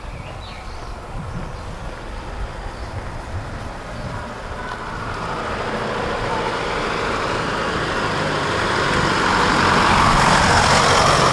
Platania, Crete, a walk
a walk down the narrow street to my hotel